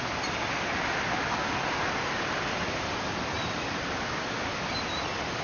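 Steady rush of water pouring over a dam spillway, with a few faint short high calls from birds.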